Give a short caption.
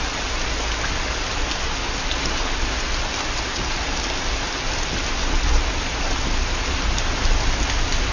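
Rain hitting a moving car's windshield and roof, heard from inside the cabin over a steady low road rumble.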